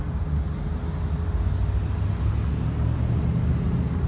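Steady low rumble of a motor vehicle engine, with a faint steady hum above it.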